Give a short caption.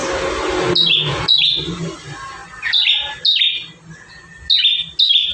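Caged prenjak tamu (tailorbird) calling.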